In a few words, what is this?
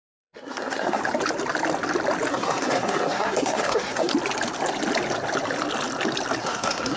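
stream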